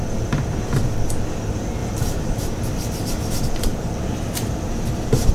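Paper rustling and rubbing as fingers position and smooth a die-cut paper sticker onto a planner page, with scattered light clicks and taps.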